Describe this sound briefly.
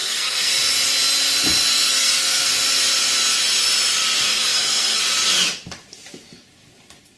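Cordless drill-driver driving a self-drilling screw through a uPVC drip bar into a uPVC door.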